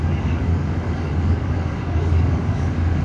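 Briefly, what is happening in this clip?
Steady low rumble of airport apron noise, muffled through the terminal window glass, as an airliner is pushed back by a tug.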